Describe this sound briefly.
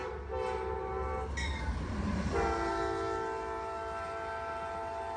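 Amtrak P40DC locomotive's air horn sounding three short blasts as it approaches.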